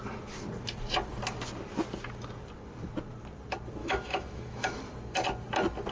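Scattered light clicks and taps at irregular intervals, loudest and most frequent between about three and a half and five and a half seconds in: hands and tools handling 3D printer frame parts and screws during assembly.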